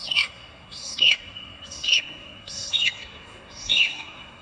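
Eagle calling: five high, whistled notes about a second apart, each sliding down in pitch, over a faint steady hiss.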